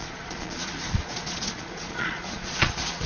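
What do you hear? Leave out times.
Plastic-gloved hands rubbing and squeezing a raw whole chicken in a liquid marinade in a glass bowl: irregular wet squelching and squishing with plastic glove crinkle.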